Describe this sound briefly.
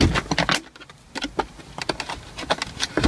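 Flathead screwdriver prying at the plastic overhead map-light housing of a first-generation Mazda 6: a string of sharp plastic clicks and scrapes as the retaining clips are worked loose.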